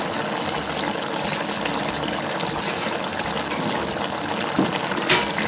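Mutton pieces in spiced masala gravy sizzling in a steel pot on the stove: a steady hiss with small crackles and pops, and one sharper crack about four and a half seconds in.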